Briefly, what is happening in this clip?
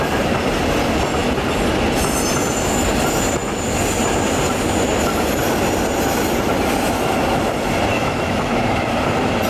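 Long freight train of tank wagons rolling past close by, hauled by a BR 185 electric locomotive: a loud, steady rumble of steel wheels on rail with clicks over the rail joints.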